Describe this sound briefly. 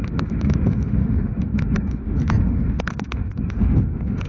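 Storm wind blasting straight onto the camera microphone, a heavy low rumble that surges and dips, with many sharp irregular taps and crackles over it.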